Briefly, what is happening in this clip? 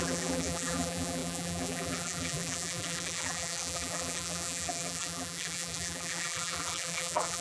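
Hands working with paper and card.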